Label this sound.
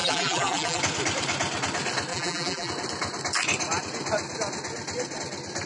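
vehicle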